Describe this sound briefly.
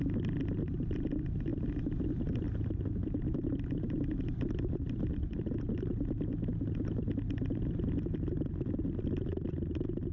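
Yamaha XMAX 300 scooter's single-cylinder engine running under way, heard together with road and wind noise as a steady low rumble.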